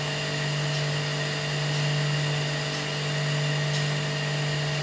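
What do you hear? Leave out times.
A low steady hum that slowly swells and fades, with fainter steady higher tones above it.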